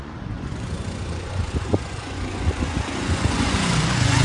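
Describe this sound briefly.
Road traffic: vehicles passing along a street.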